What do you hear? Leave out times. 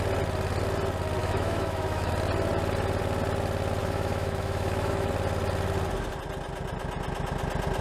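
Skid steer engine idling steadily, heard from inside its open cab.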